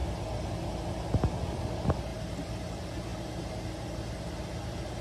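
Off-road SUV engine running at low revs as the vehicle crawls slowly down a steep rock slope, with two sharp knocks about a second and a half and one and a half seconds in.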